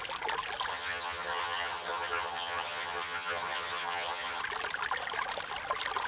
乾溪, 成功里, Puli Township - Small streams
Stream sound
Zoom H2n MS+ XY